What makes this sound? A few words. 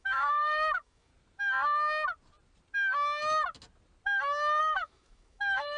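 goose call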